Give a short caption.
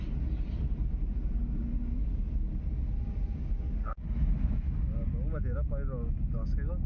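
Steady low rumble of a car driving on a wet road, heard from inside the cabin: engine and tyre noise with a hiss of spray.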